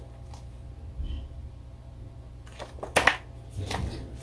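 Mostly quiet room tone, with a few brief rustles of the album's packaging and contents being handled in the second half.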